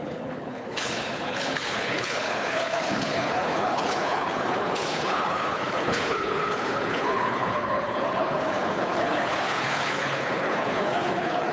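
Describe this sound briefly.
Ice hockey in an echoing indoor rink: scattered shouts from players and spectators, sticks and puck hitting, and the puck or bodies thudding against the boards.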